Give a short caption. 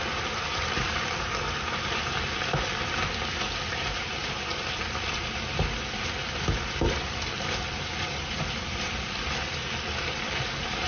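Chunks of chicken breast sizzling as they fry in a large pan and are stirred now and then.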